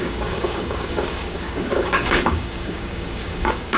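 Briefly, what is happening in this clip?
Large tailor's shears cutting through cloth in short strokes: a faint snipping and rubbing, with a few sharp clicks as the blades close.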